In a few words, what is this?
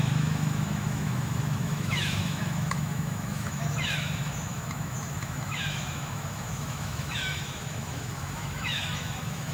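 animal call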